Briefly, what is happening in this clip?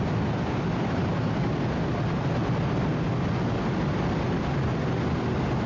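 Steady low rumble of the car ferry Lavender's machinery, heard on its enclosed vehicle deck while the ship is still under way, with a faint hum in it.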